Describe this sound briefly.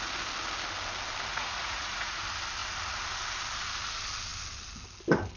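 Diet Coke poured from a can into a glass, fizzing steadily as the foam rises.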